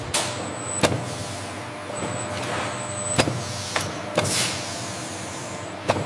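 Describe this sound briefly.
Bakery production-line machinery: a steady low hum with several sharp clicks and clanks spread through, and hissing whooshes in between.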